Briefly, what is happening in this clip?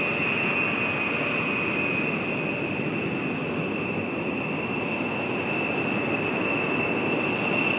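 Rockwell B-1B Lancer's General Electric F101 turbofan engines running at taxi power.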